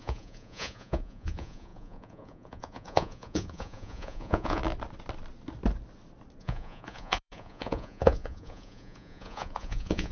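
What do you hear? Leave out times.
Plastic shrink wrap being torn and crinkled off a trading-card box, with cardboard boxes handled and set down, giving irregular crackles and a few sharp knocks.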